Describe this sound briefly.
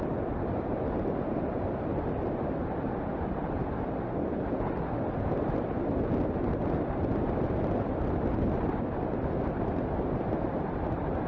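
Loud, steady wind rush buffeting the microphone of a camera moving fast downhill on an open road.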